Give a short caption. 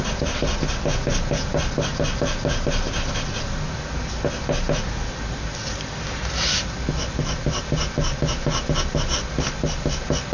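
Coloured pencil (Faber-Castell Polychromos) scratching across paper in runs of quick, short strokes as fur lines are flicked in with firm pressure, with a few brief pauses between runs.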